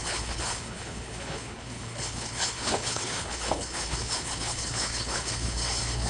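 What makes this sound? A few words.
metal frame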